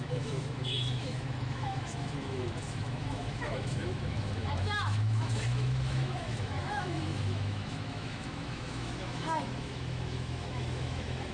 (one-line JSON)
{"title": "Tehran Province, Tehran, District, Shariati St, No., Iran - Streetnoise", "date": "2019-10-05 16:37:00", "latitude": "35.71", "longitude": "51.43", "altitude": "1219", "timezone": "Asia/Tehran"}